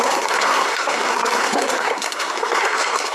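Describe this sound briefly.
Mountain bike riding down a rough dirt singletrack: tyres rolling over dirt, rocks and roots, with a steady stream of metallic clicking and rattling from the bike over the bumps. The noise swells and eases irregularly as the terrain changes.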